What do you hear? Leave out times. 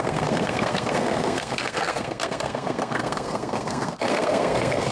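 Skateboard wheels rolling over stone paving slabs: a steady rumble broken now and then by sharp clacks of the board.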